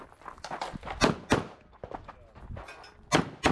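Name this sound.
pistol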